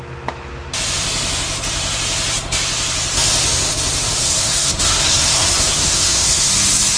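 Compressed-air gravity-feed spray gun spraying paint in a steady hiss. It starts about half a second in, drops out briefly twice as the trigger is let off, and cuts off near the end.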